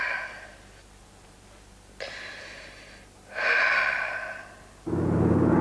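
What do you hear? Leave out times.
A woman's gasping breaths, four in a row.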